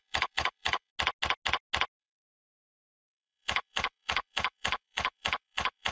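Keystroke clicks of typing on a computer keyboard: two quick runs of about nine evenly spaced clicks each, about four a second, with a pause of about a second and a half between them.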